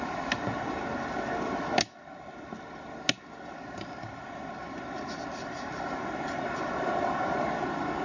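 Steady outdoor drone carrying several faint steady tones. It is broken by two sharp clicks about two and three and a half seconds in. After the first click it drops away, then slowly builds back up.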